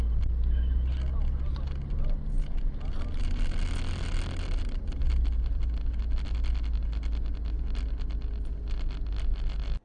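Car driving, heard through a dashcam microphone inside the cabin: a loud, low rumble of engine and road noise with frequent clicks and knocks. It cuts off suddenly at the end.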